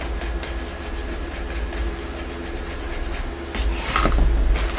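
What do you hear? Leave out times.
Stencil brush stippling dry paint onto a wooden bowl: a run of quick, light taps.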